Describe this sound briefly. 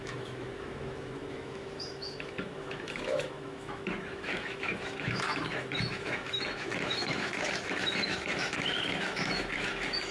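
Wire whisk beating liquid cake batter in a plastic bowl.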